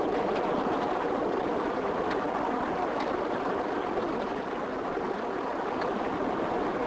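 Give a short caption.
Steady road and tyre noise of a car driving on tarmac, an even rushing sound with a few faint ticks.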